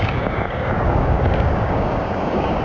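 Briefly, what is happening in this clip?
Wind rumbling on the microphone of a surfboard-mounted camera as the board rides a small breaking wave, with whitewater rushing and spraying alongside.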